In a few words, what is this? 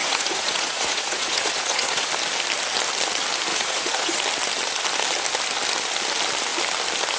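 rain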